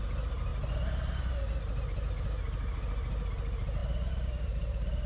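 Harley-Davidson motorcycle V-twin engines running at idle, a heavy low rumble whose pitch wavers slightly as one bike is eased into a parking space.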